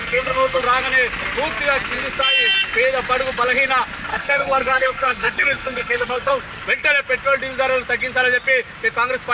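A man speaking Telugu without pause, with street traffic behind him and a brief shrill tone about two seconds in.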